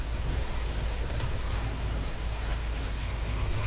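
A few faint computer mouse clicks over a low steady hum, as a screen-share option is being clicked.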